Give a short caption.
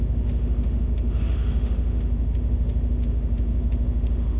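Steady low vehicle engine drone heard from inside a cab, with faint regular ticking over it.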